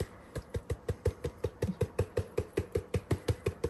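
Spice jar of dried parsley flakes being shaken over food: a quick, even run of light rattling taps, about six or seven a second.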